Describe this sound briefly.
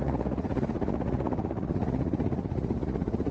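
Kamov Ka-52 attack helicopter with coaxial rotors. It starts as a steady engine and rotor drone inside the cockpit.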